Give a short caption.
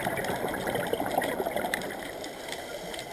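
Scuba diver breathing through a regulator underwater.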